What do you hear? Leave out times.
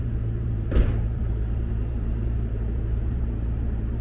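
Steady low hum of a stationary 285 series Sunrise Express sleeper train, with a few sharp metal clanks from work at the coupler between the cars.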